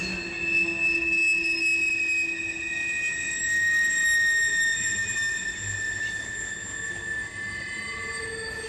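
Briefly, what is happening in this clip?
Steel wheels of a passing mixed freight train's cars squealing against the rails, several sustained high-pitched tones that drift slightly in pitch, over the steady rolling rumble of the cars.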